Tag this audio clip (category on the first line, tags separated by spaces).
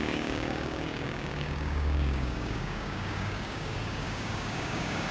Soundscapes > Urban
soundscape engines honking horn traffic jeepney Philippines atmosphere highway motorcycle cars field-recording road vehicles trucks engine Santo-Tomas voices ambience motorcycles suburban car people